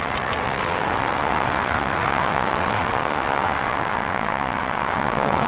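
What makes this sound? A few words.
background noise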